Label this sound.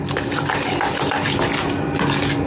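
spoon stirring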